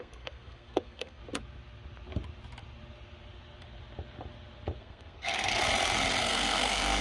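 A few sharp plastic clicks and knocks as an electrical connector is plugged in. About five and a half seconds in, a cordless power tool driving a socket on a long extension starts running loudly and steadily for about three seconds, tightening a worm-gear hose clamp on the engine's air intake tube.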